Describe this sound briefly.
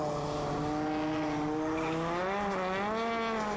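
Audi Sport Quattro E2 rally car's turbocharged five-cylinder engine driven hard, its note climbing in pitch under acceleration and dropping sharply at each gear change, over and over.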